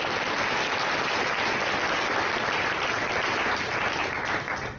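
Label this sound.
applause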